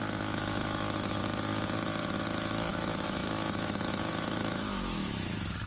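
David Bradley 360 (Sears 917.60003) gear-drive chainsaw's two-stroke engine running steadily at a fast idle, then slowing about four and a half seconds in and dying near the end.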